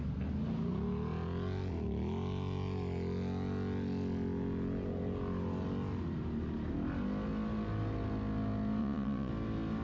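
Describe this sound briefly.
ATV engine revving up and dropping back again and again, with a steady rushing noise underneath.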